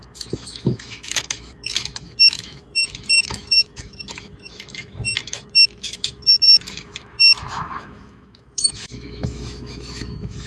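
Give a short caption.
Metal hand tools and engine parts clinking, clicking and scraping in irregular short knocks.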